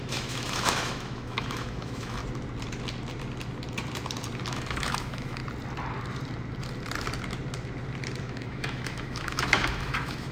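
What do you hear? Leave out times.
Plastic bowl scraper working soft chocolate ganache on a cling-film-covered metal sheet pan: scattered scrapes, taps and plastic crinkles over a steady low hum.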